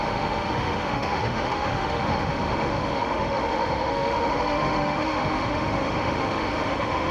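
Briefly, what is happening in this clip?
80cc two-stroke motorized-bicycle kit engine running while the bike is ridden, its pitch rising and falling as the throttle is opened and eased off.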